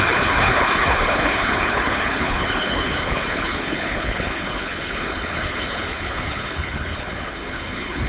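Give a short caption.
Boeing C-17A Globemaster III's four Pratt & Whitney F117 turbofans running at taxi power as the aircraft turns on the ground.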